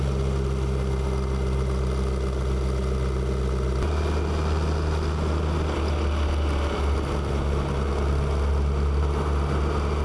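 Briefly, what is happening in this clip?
BMW K1100LT's inline-four engine running on the road. The engine note holds steady for stretches and shifts in pitch several times, with a haze of wind and road noise above it.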